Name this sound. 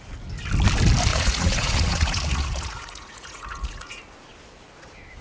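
pouring liquid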